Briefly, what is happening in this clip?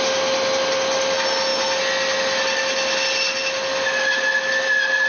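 Bandsaw motor starting and quickly running up to a steady hum while a fine blade rips a log of green timber fed on a sliding sled.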